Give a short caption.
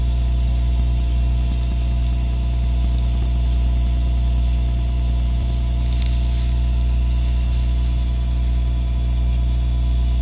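Steady electrical hum with a constant hiss and a few faint steady whining tones, unchanging throughout.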